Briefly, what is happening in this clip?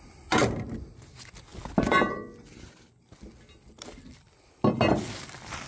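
Steel brackets and plates of a chainsaw rack being handled and set down on wooden deck boards: a few knocks.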